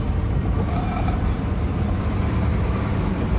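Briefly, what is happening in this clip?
Steady low rumble of a truck's engine and road noise, heard from inside the cab while driving on a wet highway.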